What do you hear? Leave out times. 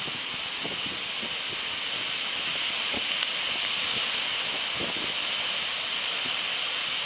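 Heavy typhoon surf breaking steadily along the shore under strong wind.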